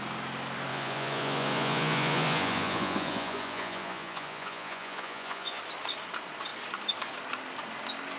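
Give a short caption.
A motor vehicle passes close by on the road.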